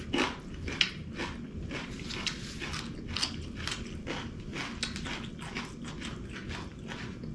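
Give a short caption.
Close chewing and biting of food, with many irregular crisp crunches and wet mouth clicks as raw cucumber and shredded cabbage are eaten.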